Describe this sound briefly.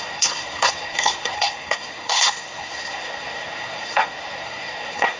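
Cooking-prep sounds of utensils on metal and wood: a spoon clinking against a stainless steel bowl and a knife knocking on a wooden cutting board.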